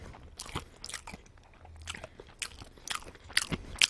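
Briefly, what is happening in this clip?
A person biting and chewing Goobne Deep Cheese roasted chicken close to the microphone, with many sharp, irregular crunches.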